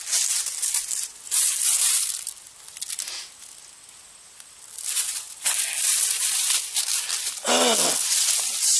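Irregular bursts of rustling, scratchy noise, with one short sound falling in pitch a little before eight seconds in.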